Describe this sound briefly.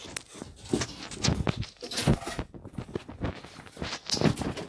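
Running footsteps thudding on a floor at an uneven pace, mixed with the knocking and rubbing of a hand-held phone.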